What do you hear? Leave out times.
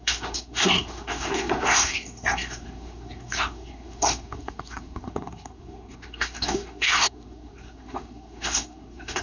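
Scattered taps, clicks and small splashes of a young raccoon moving about in a bathtub with a little water, its paws and claws on the enamel and a plastic ring.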